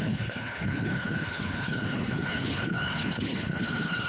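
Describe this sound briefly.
A radio-controlled model helicopter in flight: its motor and rotor give a steady high-pitched whine that slowly drops in pitch, over an uneven low rumble.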